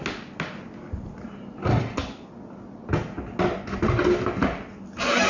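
Handling of the plastic parts of a Xiaomi Deerma F600 ultrasonic humidifier: a series of light knocks, clicks and rubbing as the base unit is set down and the water tank is fitted on top of it, with a short rushing noise near the end.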